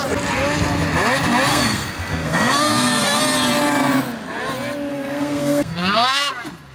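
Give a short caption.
Snocross race snowmobiles' two-stroke engines revving hard, the pitch climbing and falling again and again as the sleds accelerate and back off the throttle.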